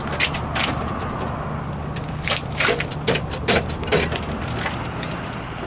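Footsteps on pavement: short, sharp steps, with a quick run of about four steps near the middle, over a steady low hum.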